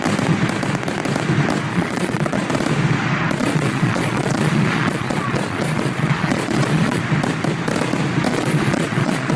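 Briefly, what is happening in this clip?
Fireworks finale.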